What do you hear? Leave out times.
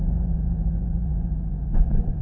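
Dodge Durango's engine and road noise inside the cabin, picked up by the dash cam's built-in microphone while driving.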